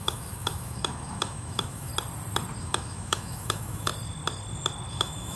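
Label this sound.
golf ball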